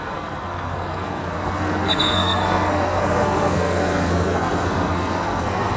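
Road traffic noise with a motor vehicle's engine hum that grows louder about half a second in and holds steady. A brief high tone sounds about two seconds in.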